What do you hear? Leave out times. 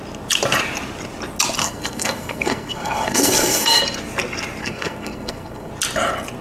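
Close-miked chewing and wet mouth sounds of a person eating spoonfuls of rice soaked in beef-bone soup, with small spoon clicks throughout and a few louder noisy sounds.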